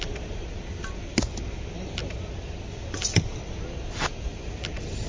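A recurve bow shot: sharp snaps of the bowstring among several scattered clicks, the loudest about three seconds in, over a steady low rumble.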